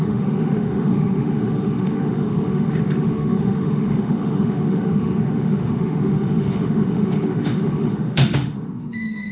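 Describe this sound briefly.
COSORI air fryer's fan running steadily.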